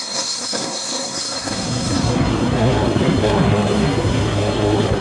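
High steady whine of a T-45 Goshawk jet trainer's turbofan engine running. About two seconds in it gives way to a small military boat running fast over open water: engine drone with spray, waves and wind on the microphone.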